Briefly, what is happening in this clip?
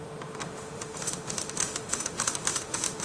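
A hand screwdriver driving a small screw into a laptop's frame.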